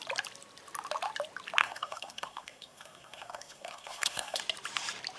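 Water jet of a small homemade tabletop fountain splashing and dripping into the pool of water in its clay bowl, an irregular patter of plinks and splashes.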